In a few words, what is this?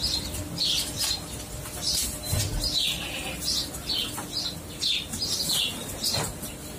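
bird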